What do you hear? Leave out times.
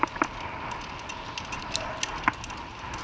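Steady running noise heard from inside a moving vehicle.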